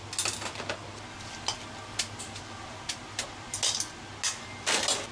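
Kitchen clatter of a wire noodle strainer, ladle and bowl knocking on stainless steel as a bowl of soba is made up: scattered sharp clinks and knocks, the loudest a few clatters about three and a half to four and a half seconds in. A steady low hum of kitchen equipment runs beneath.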